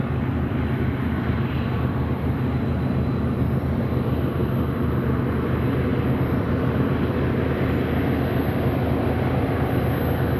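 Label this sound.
diesel locomotive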